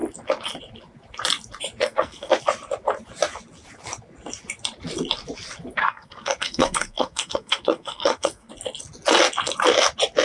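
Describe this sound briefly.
Close-miked chewing of butter chicken and rice eaten by hand.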